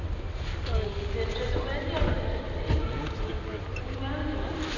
Gare Aéroport Charles De Gaulle 2 - TGV - destination Strasbourg
Train arrives at the Charles De Gaulle Airport train station... on the way to Strasbourg...
11 November, ~12:00